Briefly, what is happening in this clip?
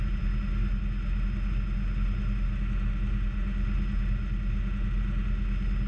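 Bell 206A JetRanger helicopter heard from inside the cabin in flight: a steady, loud drone of the main rotor, transmission and Allison 250 turboshaft engine. A thin, steady whine sits above it.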